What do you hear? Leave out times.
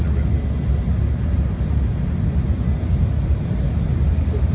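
Jet airliner cabin noise during landing: a steady, loud low rumble of engines and airflow on short final.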